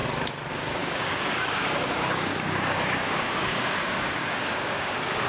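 Steady outdoor noise, an even hiss over a low rumble, with one short click about half a second in.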